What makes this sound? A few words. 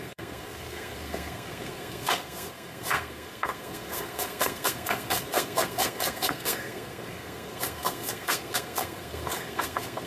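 knife chopping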